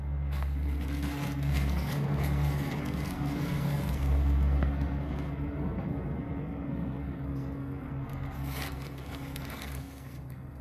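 Low steady drone that breaks off briefly now and then, under scraping and rattling of grains and small clicks as a toy tractor and its metal trailer are handled.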